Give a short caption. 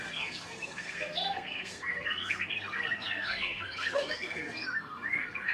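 White-rumped shamas singing in competition, several birds at once: a dense, unbroken jumble of loud whistles, chirps and rapid trills.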